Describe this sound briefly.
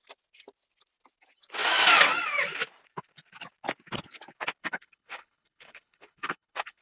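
Handheld power drill with a Forstner bit boring into melamine-faced blockboard through a guide jig, in short spells.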